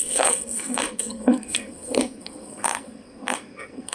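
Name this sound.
chewing rice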